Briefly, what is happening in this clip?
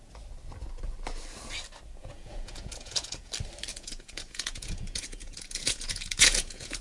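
Crinkling and tearing of a trading-card box's inner plastic wrapping as it is pulled open, with cards rustling as they are handled.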